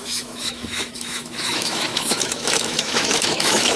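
Rustling and many small clicks of cotton-wool snow and small toy engines being moved about by hand, getting louder as it goes.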